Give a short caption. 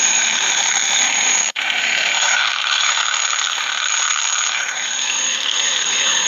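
Tractor's diesel engine running steadily as the tractor is driven with its front wheels lifted off the ground.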